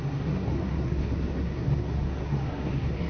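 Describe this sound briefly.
Cessna 120's four-cylinder Continental engine at takeoff power, a steady low drone as the plane lifts off the runway and climbs away.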